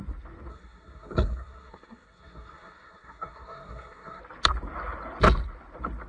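A plastic kayak moving through creek water with paddle splashing, broken by sharp knocks on the hull about one and a half, four and a half and five and a half seconds in, the last the loudest. At the very end the bow thuds onto the creek bank.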